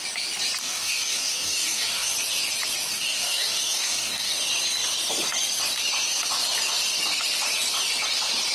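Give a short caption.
Steady, high-pitched chorus of insects, with a few faint clicks scattered through.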